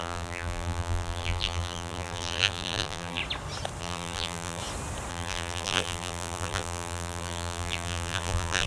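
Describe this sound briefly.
Many short bird chirps and calls scattered throughout, over a low steady rumble.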